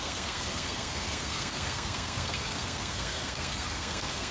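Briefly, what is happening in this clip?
Torrential rain falling steadily on a street, lawns and parked cars: an even hiss flecked with many small ticks of drops.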